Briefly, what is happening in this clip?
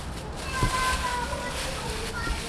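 Thin plastic bag crinkling and rustling as it is stretched over a bowl of batter, with irregular crackles throughout.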